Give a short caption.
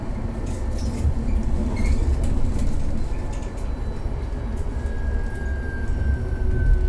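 Interior of a Mercedes-Benz eCitaro battery-electric city bus on the move: a steady low rumble of running gear and road noise, with small rattles and clicks from the fittings.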